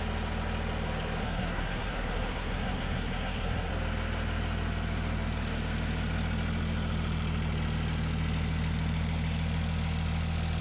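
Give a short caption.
Dual-rear-wheel pickup truck's engine idling steadily.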